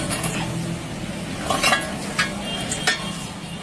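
Scattered metallic clicks and light knocks over a steady hiss, from a Mitsubishi L200's front suspension being worked during a check for play.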